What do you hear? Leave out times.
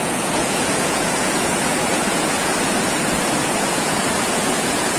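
River water rushing steadily over shallow rapids, a continuous white-water noise, with a few faint knocks.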